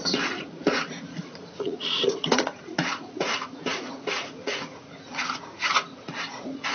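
Hair being handled and gathered into a ponytail with a scrunchie: a run of short rubbing, scratchy strokes, about two to three a second.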